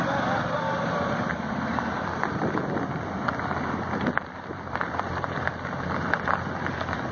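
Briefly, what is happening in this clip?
Corvette V8 engines running at low speed as a line of cars rolls slowly past, with background voices and some wind on the microphone.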